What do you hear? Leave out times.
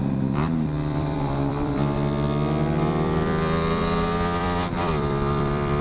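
Yamaha Jupiter Z underbone's single-cylinder four-stroke engine under way, pulling up through the revs and shifting gear.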